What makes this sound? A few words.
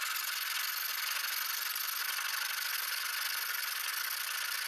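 file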